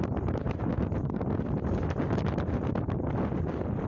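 Wind buffeting a phone's microphone: a loud, gusty low rumble.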